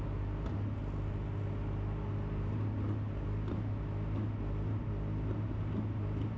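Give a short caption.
Diesel pulling truck's engine running steadily while the truck sits hooked to the sled, pushing smoke from its stack.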